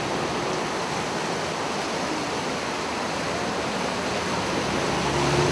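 Steady rush and wash of shallow floodwater across a street, stirred by vehicles driving through it. A faint low vehicle engine hum comes in near the end, as the level rises a little.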